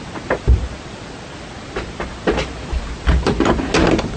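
Handling noise: a series of irregular knocks and thumps as the camera is picked up and carried, with the sharpest ones clustered near the end.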